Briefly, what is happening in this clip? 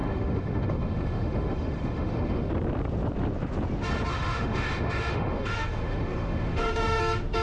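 Bus engine and road noise running steadily.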